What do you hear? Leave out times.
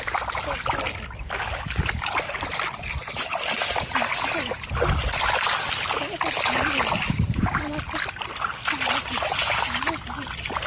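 Splashing and sloshing in shallow muddy water as someone moves about and grabs at fish by hand, in irregular bursts of splashes.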